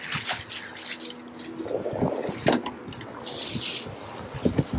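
Bubble wrap and a soft plastic foam wrapping sheet rustling and crinkling as hands pull them open, with irregular crackles and sharp clicks.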